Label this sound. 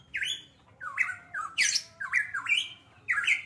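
pitohui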